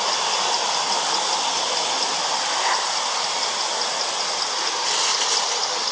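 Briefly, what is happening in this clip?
Steady rushing outdoor noise, like a flowing stream.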